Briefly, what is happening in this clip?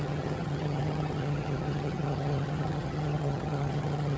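Proton Savvy's 1.2-litre four-cylinder engine running hard at highway speed, heard from inside the cabin over tyre and road noise.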